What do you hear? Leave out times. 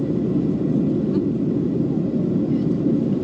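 Steady cabin drone of a Boeing 737-700 in flight after takeoff: engine and airflow noise heard inside the passenger cabin, a low, even rumble.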